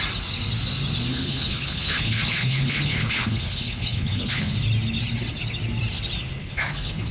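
Scattered bird chirps over a low rumble from steam locomotive W934 approaching slowly. The rumble swells about two and a half seconds in.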